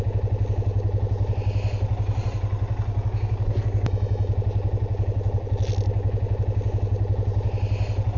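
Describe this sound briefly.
Yamaha FZ25's single-cylinder engine idling steadily as it warms up, with a couple of light knocks along the way.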